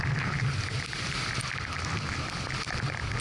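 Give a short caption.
Skis running and scraping over packed snow on a downhill run.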